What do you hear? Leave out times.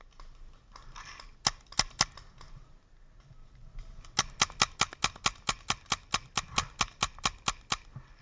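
Shots from paintball markers and airsoft guns in a game.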